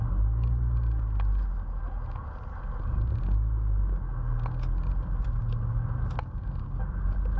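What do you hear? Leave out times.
Steady motor-vehicle road noise.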